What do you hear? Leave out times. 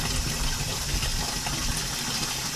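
Water running steadily from a washdown hose onto a fish-cleaning table.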